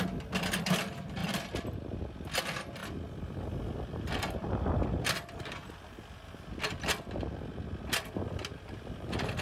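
IHI mini excavator's diesel engine running steadily as the bucket digs and scrapes soil, with frequent sharp knocks and clanks from the bucket and clods.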